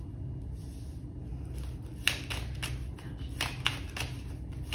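A tarot deck being shuffled by hand: after about two seconds of near-still, a run of sharp, irregular card clicks and slaps, with the loudest snap of the cards near the end.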